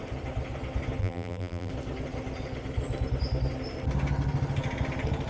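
Motorcycle engine running while riding, a steady low pulsing exhaust note that grows a little louder about three and a half seconds in.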